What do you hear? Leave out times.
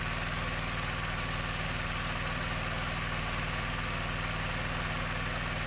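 LEGO inline two-cylinder vacuum engine running steadily at about 1,100–1,200 rpm: an even, fast mechanical running sound from its plastic pistons, crank and tyre-rimmed flywheel.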